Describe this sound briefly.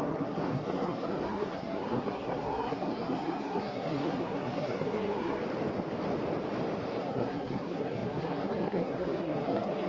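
Steady rush of wind buffeting the camcorder microphone, mixed with water noise from a boat under way on open harbour water.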